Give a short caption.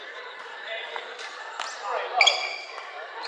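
Badminton rally on a wooden sports-hall floor.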